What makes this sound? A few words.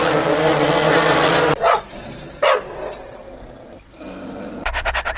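bees, dog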